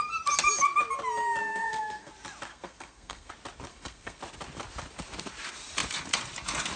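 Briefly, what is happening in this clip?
Dogs at a wire-mesh fence.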